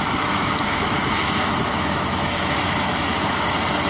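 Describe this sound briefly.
Caterpillar D6 crawler dozer's diesel engine running steadily while the dozer pushes brush and root balls.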